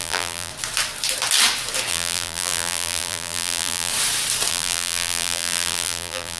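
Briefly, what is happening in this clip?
Plastic bubble wrap crinkling and rustling as it is handled and pulled apart.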